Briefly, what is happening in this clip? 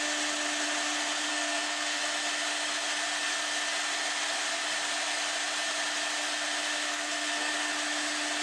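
Router motor on a sliding rail jig, fitted with a dovetail bit, running steadily at speed as it works along the edge of a wooden board.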